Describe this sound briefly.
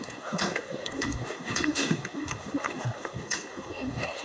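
Cat eating enoki mushrooms from a bowl.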